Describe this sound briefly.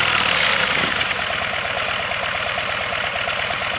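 Harley-Davidson Breakout 117's 1,923 cc Milwaukee-Eight 117 V-twin, heard through its twin mufflers, starting up and settling into a steady idle.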